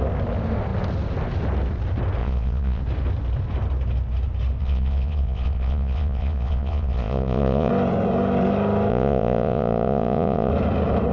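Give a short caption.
Cammed LS3 V8 exhaust of a Holden Commodore at highway speed, with wind rush. It holds a low steady drone.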